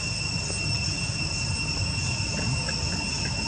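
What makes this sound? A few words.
insects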